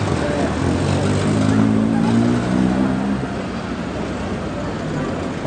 jiron Unión Lima. Perú
principal street on downtown. Very commercial place.